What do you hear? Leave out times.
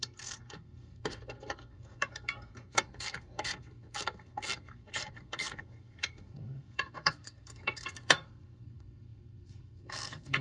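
Socket ratchet clicking in quick runs as it backs out the 10 mm bolts holding a mower deck's belt-guard bracket, with short pauses between runs.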